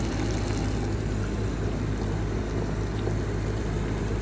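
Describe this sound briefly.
Spicy broth simmering in a clay hotpot on a tabletop burner.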